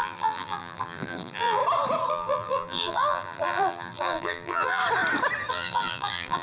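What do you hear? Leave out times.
Plush laughing-monkey toy playing its recorded laughter.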